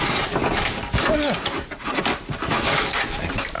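Camera bag being handled and worked close to the microphone: a quick run of clicks, scrapes and rustles as a part of it gets stuck. A short murmur of voice comes about a second in.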